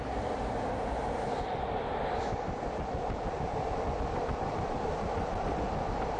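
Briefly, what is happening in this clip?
Athens Metro Line 1 electric train running on the track, a steady loud rumble of wheels and motors.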